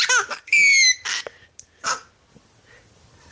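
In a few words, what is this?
baby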